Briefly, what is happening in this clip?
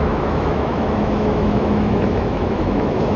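Steady low rumble of distant street traffic.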